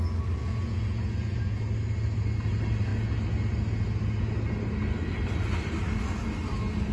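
CSX freight train rolling past close by: the diesel locomotive's engine tone drops away right at the start, leaving the steady low rumble of a tank car and covered hopper cars going by on the rails.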